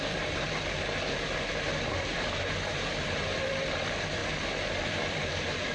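Steady low mechanical hum with background hiss, with a faint click about half a second in.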